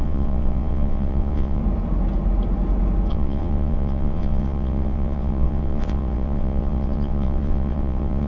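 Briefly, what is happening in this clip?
Steady low rumble inside a parked car's cabin, with a few faint clicks.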